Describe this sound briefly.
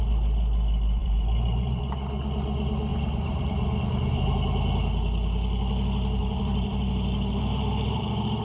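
1976 Ford F350's stock 460 big-block V8 running through Hedman headers and a dual 2½-inch exhaust with Thrush Welded mufflers, heard from beneath the moving truck.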